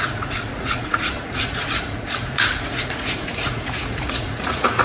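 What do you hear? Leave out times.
Metal hand tools and suspension parts clinking and knocking on a concrete floor as a shock absorber and its fittings are handled: scattered sharp clinks at irregular intervals.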